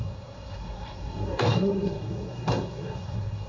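Wooden rolling pin rolling out momo dough on a round rolling board, with three sharp knocks of the pin against the board about a second apart, the first the loudest.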